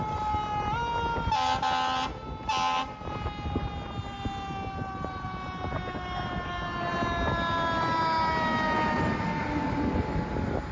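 Fire engine responding: two short air-horn blasts about one and a half seconds in, over a siren whose single tone winds slowly down in pitch, with the truck's engine running underneath.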